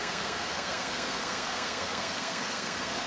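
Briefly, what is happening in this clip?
Steady, even rush of water from a small waterfall.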